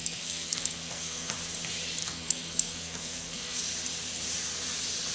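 Treadmill running under a walking puppy: a steady hiss from the belt with a low motor hum. A few light metallic clinks from the leash clip and collar come through, the sharpest two close together near the middle.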